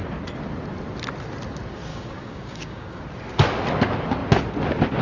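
USS Constitution's saluting gun firing once, part of a 21-gun salute: a loud sharp bang about two-thirds of the way in, over steady outdoor background noise, followed by a few softer thuds.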